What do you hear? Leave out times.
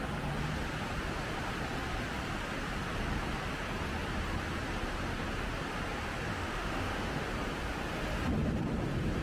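Steady rain hiss.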